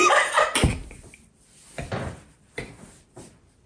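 A man laughing hard: a burst of loud laughs in the first second, then a few short, quiet, breathy gasps of laughter.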